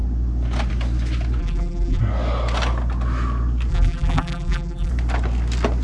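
Steady low hum with scattered light clicks and rustling over it: a brief rustle about two and a half seconds in, and a few sharper clicks near the end.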